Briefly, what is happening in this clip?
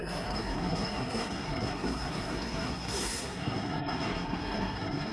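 A freight train rolling slowly through rail yard tracks, its steel wheels giving a steady high squeal over a continuous rumble of cars on the rails.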